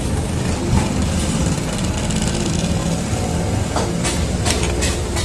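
Steady low mechanical hum of a running motor, with a few short clicks near the end.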